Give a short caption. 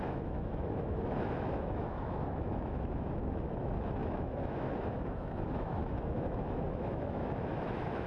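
Wind rushing over a body-mounted action camera's microphone during a fast descent on packed snow, with the hiss of the snow under the rider's edges.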